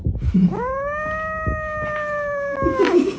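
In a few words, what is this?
kitten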